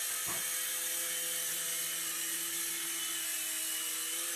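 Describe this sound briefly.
Three-channel micro RC helicopter's electric motors and rotor blades whining steadily in flight.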